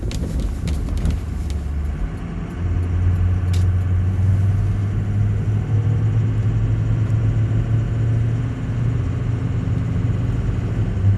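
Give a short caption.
Car driving on a snow-covered road, heard from inside the cabin: a steady low engine and road drone that shifts in pitch a few times as the speed changes.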